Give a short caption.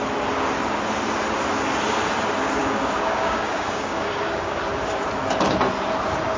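Large Caterpillar Next Generation hydraulic excavator's diesel engine running steadily under load while its bucket works broken rock.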